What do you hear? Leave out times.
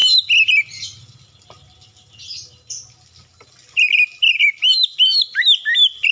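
An oriental magpie-robin singing.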